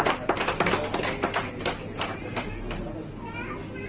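Scattered applause from a few people, irregular sharp handclaps that die away about three seconds in, followed briefly by a person's voice near the end.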